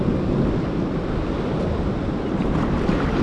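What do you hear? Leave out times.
Black Sea surf washing onto the shore under a heavy swell, with wind buffeting the microphone; a steady wash of noise with no distinct events.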